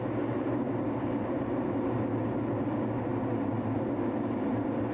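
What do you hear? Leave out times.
Lisbon Metro train running steadily between stations, heard from inside the car: a continuous rumble of wheels on rail and running gear.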